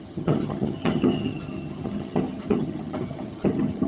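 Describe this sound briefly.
New Year's Eve fireworks going off in the distance: a steady, irregular crackle of bangs and firecracker reports from many directions over a low rumble.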